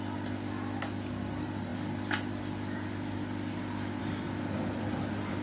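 Steady low electrical hum, with two faint clicks about one and two seconds in.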